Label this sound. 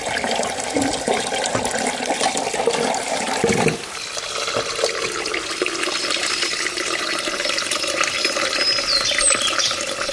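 water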